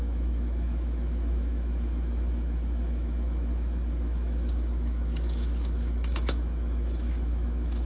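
A steady low hum throughout. From about halfway, soft rustles and light clicks of tarot cards being handled, with one sharper tap of a card set down a little after six seconds in.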